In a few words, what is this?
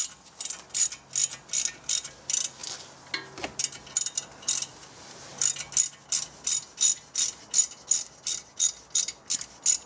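ratchet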